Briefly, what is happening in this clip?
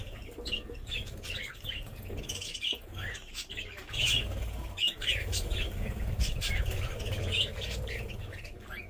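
A flock of budgerigars chattering and chirping constantly, with several loud bursts of wing flapping.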